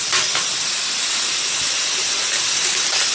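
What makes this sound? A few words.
spade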